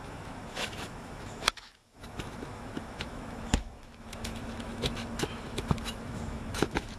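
Scattered sharp clicks and scrapes of a utility knife and hands working at asphalt roof shingles, cutting a damaged tab loose and pulling it out. The two loudest clicks come about one and a half and three and a half seconds in, and the clicks come thicker in the second half.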